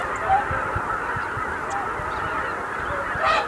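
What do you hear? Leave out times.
A large flock of greater white-fronted geese calling in flight: a dense, continuous chorus of many overlapping honks.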